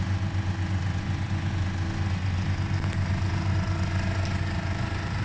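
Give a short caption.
A continuous rapid mechanical buzzing rattle, heavy and low.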